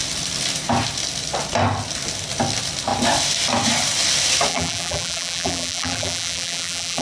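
Rice stir-frying over high heat in a nonstick frying pan, being fried until the moisture cooks off and it dries out. A steady sizzle runs under a wooden spatula scraping and turning the rice in repeated strokes, about two a second, with one sharper knock about one and a half seconds in.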